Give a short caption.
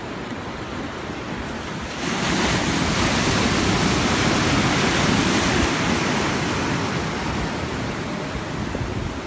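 Ocean surf washing and breaking, with wind buffeting the microphone.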